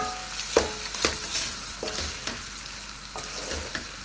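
Wooden spatula stirring and scraping pieces of boiled mutton around a metal pan, knocking against the pan about every half second so that it rings briefly, over a light sizzle of frying. This is the bhuna stage, frying the boiled meat with onion, ginger and garlic.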